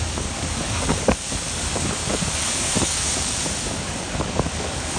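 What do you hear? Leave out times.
Strong wind buffeting the microphone over a storm-tossed sea, with waves breaking and spray washing, and a steady low hum underneath. Now and then there is a sharp knock or slap.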